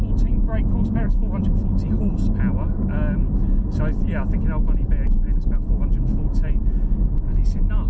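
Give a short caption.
A man talking over the steady drone of the Porsche 718 Cayman GT4 under way, heard inside the cabin: engine and road noise from its mid-mounted, naturally aspirated 4.0-litre flat-six.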